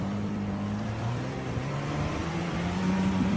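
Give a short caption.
Jeep Cherokee XJ's engine pulling under load as it crawls up a rock ledge, its pitch rising gradually as the revs climb.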